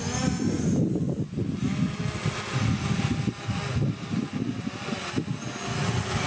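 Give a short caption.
Quadcopter drone's propellers whining, the pitch bending up and down as the motors change speed, over wind buffeting the microphone.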